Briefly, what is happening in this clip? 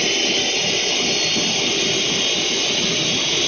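Homemade turbojet engine built from an HC5A turbocharger running steadily: a loud rush of combustion and exhaust over a steady high turbine whine.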